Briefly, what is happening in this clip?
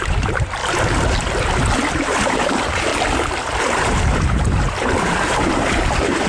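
Shallow water sloshing and splashing right at the microphone as it is pushed through the water, with wind buffeting the microphone.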